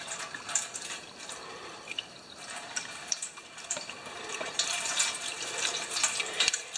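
Clean gasoline poured from a plastic cup over a Tecumseh carburetor part, splashing and trickling into a shallow metal drain pan with many small drips, to flush dirt out of the carburetor.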